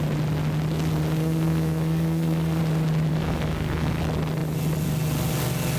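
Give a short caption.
Steady low droning machine hum: one low pitch with fainter overtones that waver slightly, running without a break.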